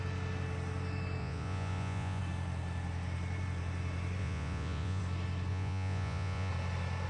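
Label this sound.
car engine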